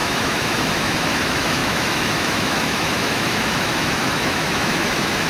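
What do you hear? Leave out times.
Steady rush of the Brooks River's fast water at Brooks Falls, an unbroken, even roar of water.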